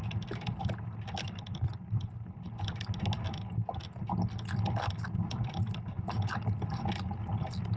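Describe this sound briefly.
Fat bike riding along a snowy trail.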